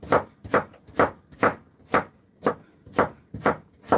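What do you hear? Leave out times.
Kitchen knife chopping a firm Korean radish on a wooden cutting board.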